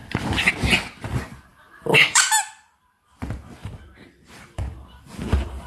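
A Yorkshire Terrier playing rough with a stuffed monkey toy on a leather couch: short bursts of scuffling and growling, with one loud, sharp squeak falling in pitch about two seconds in.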